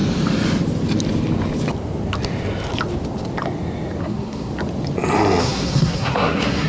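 Scattered small clicks and rustles of hands handling a caught largemouth bass and a baitcasting rod, over a low background rumble. A denser, muffled rustle comes about five seconds in.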